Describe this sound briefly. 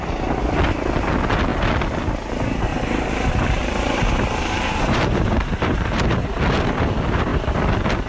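Medical evacuation helicopter lifting off and climbing overhead, its rotor running loud and steady, with the noise coming in uneven gusts.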